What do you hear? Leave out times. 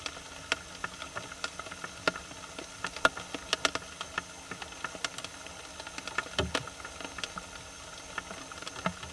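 Dry leaf litter rustling and crackling in many small irregular clicks as Japanese raccoon dogs root and forage through it.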